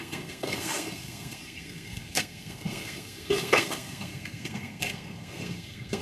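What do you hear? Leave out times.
A spoon and a wooden spatula knocking and scraping in a metal cooking pot as spices are added and meat is stirred: irregular clinks and knocks.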